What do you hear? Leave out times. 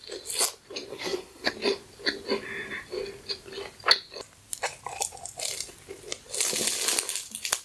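Biting into and chewing the crisp fried crust of a McDonald's sweet potato and caramel pie: a continuous crackly crunching.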